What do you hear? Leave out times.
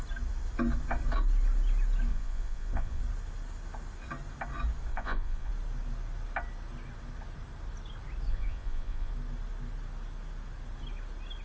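Backyard ambience under a steady low rumble.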